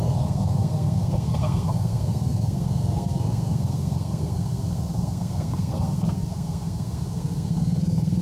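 A motor vehicle engine running steadily nearby, a low rumble that grows louder near the end.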